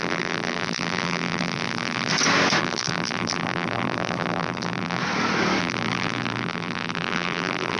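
A few sharp metallic clinks as scooter clutch parts are handled: one about half a second in and a quick cluster of four or five a little later. Under them runs a steady hum of engine and traffic noise from the street.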